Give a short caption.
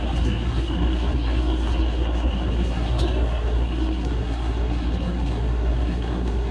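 Hankyu 9000 series electric train creeping along the platform to a stop, heard from the leading car: a steady low rumble and running noise.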